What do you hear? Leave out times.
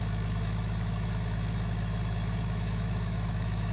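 Straight-piped, aftermarket-turbocharged diesel engine of an International Harvester 1420 combine idling steadily, heard right at its open exhaust stack, with a thin steady whine above the deep exhaust note.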